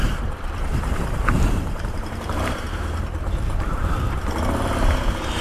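Motorcycle engine running steadily at low speed while the bike rolls slowly.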